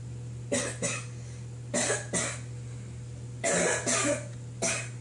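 A person coughing: about seven short coughs in small groups, the loudest about halfway through, over a faint steady low hum.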